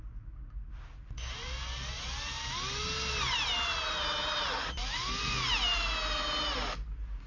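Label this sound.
drill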